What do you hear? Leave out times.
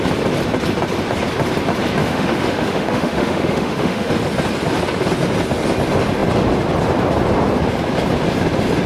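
Freight train wagons rolling past at speed: the steady, even noise of many steel wheels running on the rails.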